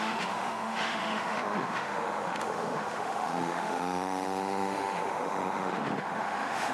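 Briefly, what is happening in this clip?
Small motorcycle engine running while the bike is ridden, its pitch rising and falling with the throttle.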